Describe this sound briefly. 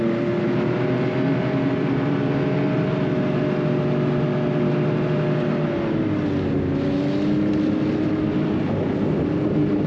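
Snowmobile engine running under way, its pitch rising and falling as the throttle is worked, over a steady rush of noise from the ride.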